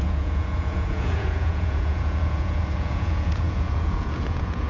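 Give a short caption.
Small pickup truck driving along a road, heard from its cargo bed: a steady, heavy low rumble of engine and road noise.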